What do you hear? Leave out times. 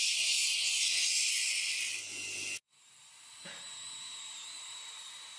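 Belt grinder's abrasive belt grinding the steel axe head, a loud, steady hiss.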